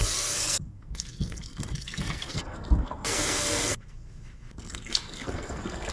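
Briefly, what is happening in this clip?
Kitchen faucet running into a plastic pitcher in a stainless steel sink as it fills with water, in several stretches that start and stop.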